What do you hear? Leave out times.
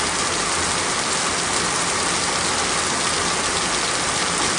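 Rain falling steadily, an even unbroken hiss.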